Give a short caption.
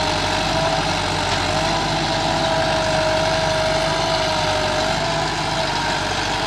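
Massey Ferguson MF 385 tractor's four-cylinder diesel engine running steadily under load while it pulls a tine cultivator through the soil.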